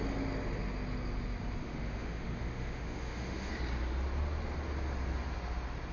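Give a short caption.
Steady rumble of road traffic and distant passenger trains.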